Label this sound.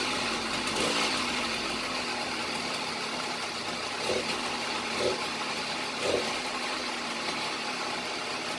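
bicycle engine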